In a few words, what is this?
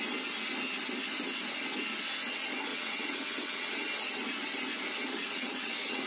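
floor cleaner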